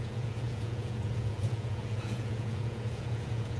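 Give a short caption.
A steady low mechanical hum, engine-like, runs throughout. A few light, sharp clicks come through it, from a knife against the cutting board while cutlassfish fillets are trimmed.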